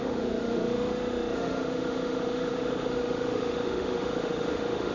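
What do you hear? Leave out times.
Hyundai HY3200SEI inverter generator's 210cc four-stroke petrol engine running steadily after a pull start.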